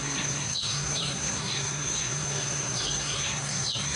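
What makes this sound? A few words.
birds and insects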